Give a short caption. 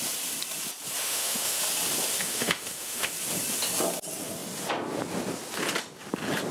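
Butterflied leg of lamb sizzling steadily as it sears, fat side down, on the grate of a Weber gas grill running at full heat.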